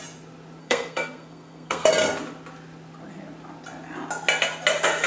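Metal utensil knocking and scraping against a stainless steel mixing bowl as cooked spinach and kale are knocked out into a food processor, with the bowl set down on a stone counter: a few separate sharp metallic knocks, one ringing briefly, then a busier run of clinks near the end.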